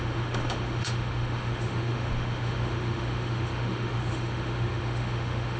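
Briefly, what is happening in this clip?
Steady low room hum, with a few faint clicks of hands working the fuel lines and small plastic parts at the carburetor of a leaf blower.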